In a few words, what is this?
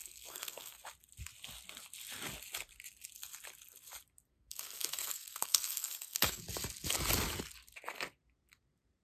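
plastic bag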